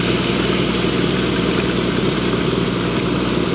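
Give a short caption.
Concrete mixer truck's diesel engine running steadily as it turns the drum and discharges concrete down the chute.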